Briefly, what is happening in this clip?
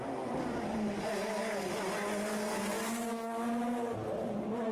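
Rally car engines at full throttle on a closed tarmac stage. First one car revs hard as it pulls away, pitch climbing and dropping with each upshift.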